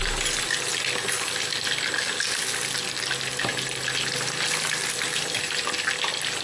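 Chicken pieces deep-frying in hot oil in a stainless steel pot, a steady sizzle with fine crackling, as the pieces are turned with metal tongs.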